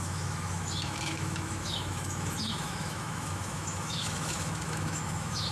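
Short, high chirps, as of small birds, scattered irregularly every second or so over a steady low hum.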